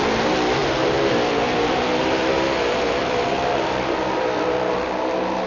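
Pro Stock drag-racing motorcycles running at full throttle down the drag strip, their engines giving a loud, sustained, steady note through the run.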